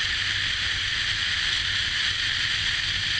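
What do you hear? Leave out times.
Motorcycle cruising at a steady speed: a low engine drone under a heavy, even rush of wind on the camera's microphone.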